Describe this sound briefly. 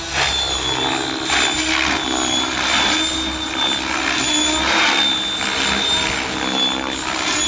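Mikado Logo 600 SE electric RC helicopter in aerobatic flight.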